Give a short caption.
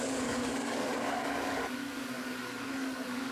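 Seibu 10000 series "New Red Arrow" limited-express train passing close at speed.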